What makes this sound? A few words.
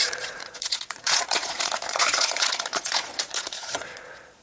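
booster pack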